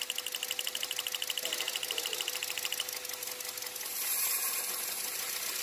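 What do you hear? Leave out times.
Hyundai i10 four-cylinder petrol engine idling with a misfire.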